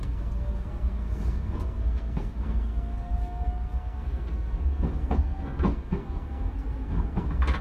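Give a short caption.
Hankyu 3300-series electric train heard from inside the car as it gathers speed.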